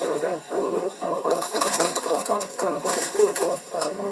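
Large-scale model train passenger cars rolling on garden track, the wheels clicking in a steady rhythm of about three a second. The cars scrape and crunch through a bank of crusty snow beside the rails, and the scraping is strongest twice in the middle.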